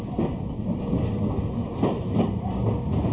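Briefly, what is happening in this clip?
Electric commuter train running, heard from inside its rear cab: a steady low rumble of wheels on rail with irregular clacks as the wheels pass over rail joints and points.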